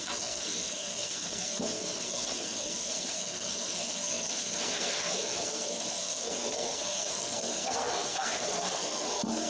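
Kitchen tap running steadily into a sink, with a light knock about one and a half seconds in and another near the end.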